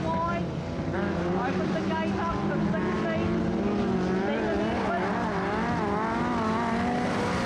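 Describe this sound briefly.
Two open-wheel speedway race cars lapping a dirt oval. Their engines rise and fall in pitch again and again as they come off the throttle into the turns and pull back onto the straights.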